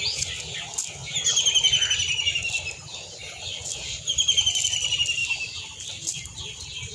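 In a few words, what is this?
bird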